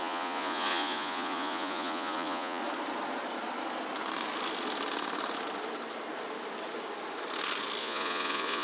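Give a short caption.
Hand-held electric starter spinning the tiny single-cylinder gasoline engine (3/8" bore, 1/2" stroke) of a model locomotive, cranking in repeated surges.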